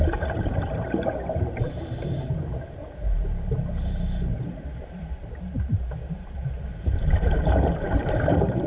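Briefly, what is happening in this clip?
Scuba diver breathing through a regulator underwater.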